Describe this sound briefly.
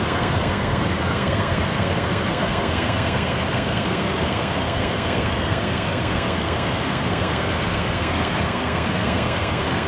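Small waterfall in a rocky mountain stream, pouring over boulders into a pool: a steady, even rush of water.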